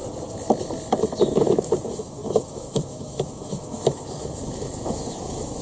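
Crosshead screwdriver turning a bolt through the steering column of a ride-on toy tractor: faint, irregular small clicks and scrapes.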